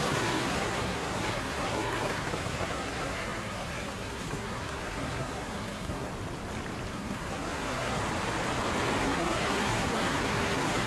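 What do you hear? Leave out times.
Recorded ocean waves.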